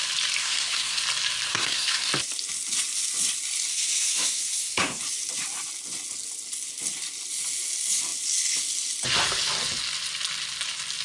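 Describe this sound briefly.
Food sizzling in a hot frying pan while it is stirred, with a few sharp knocks of the utensil against the pan. The sizzle is a steady high hiss that gets louder and softer a few times.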